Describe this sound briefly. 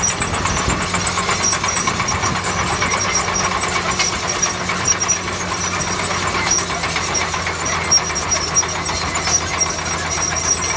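Crawler bulldozer's diesel engine running steadily under load, with a dense metallic clatter from the tracks as it pushes soil.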